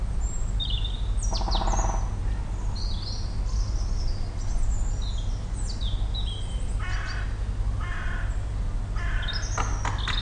I was on my way to work when I noticed the sound of a Woodpecker up in the trees above the high wall to my left. Leant against the wall and listened to the woodpecker, then noticed that on the other side of the path, beyond the fence, someone was doing some sort of DIY. So you can hear on the one side the woodpecker and on the other side of the path, occasional hammerings and saw-rippings. You can also hear distantly the traffic of London Road; Crows; many other birds; and the occasional cyclist or walker using that path. It is a great path and I love walking on it. Often hear Robins, too.